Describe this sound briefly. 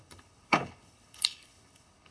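Knife chopping on a wooden cutting board.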